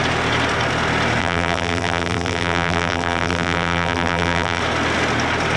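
Tractor engine running with a tractor-drawn Zago feeder wagon at work, discharging a chopped bale as feed along a feed barrier: a loud, steady mechanical whirr over the engine's low drone.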